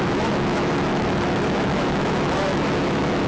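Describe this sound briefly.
P-51 Mustang's Merlin V-12 engine running on the ground with its propeller turning, a loud steady drone.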